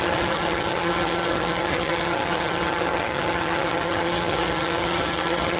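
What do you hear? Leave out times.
FPV aircraft's motor and propeller running at a steady throttle, a constant hum with fixed tones, under a rush of wind noise on the onboard camera's microphone.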